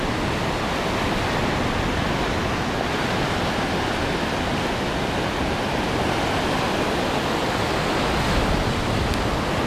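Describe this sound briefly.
Ocean surf: a steady rush of waves breaking and washing up the beach, swelling slightly now and then.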